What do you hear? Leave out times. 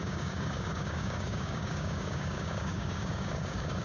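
Douglas C-47's Pratt & Whitney R-1830 radial engine and propeller running steadily in a ground engine run, an even low drone.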